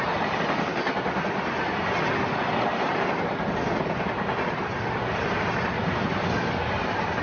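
Passenger train coaches passing close at speed: a steady, loud rush of wheels on rails with a rhythmic clickety-clack.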